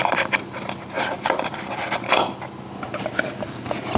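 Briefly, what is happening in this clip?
A stack of thick 2011-12 Panini Dominion hockey cards slid out of its small black box and handled in the hand: scattered clicks and scrapes of card against card and box.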